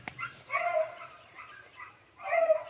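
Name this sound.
dog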